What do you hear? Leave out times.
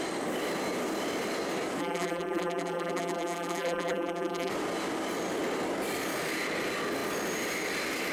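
R32 subway train running through a tunnel, heard from inside the car: a steady rumble and rush of wheels on rail.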